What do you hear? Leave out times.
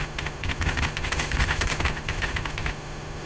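Typing on a computer keyboard.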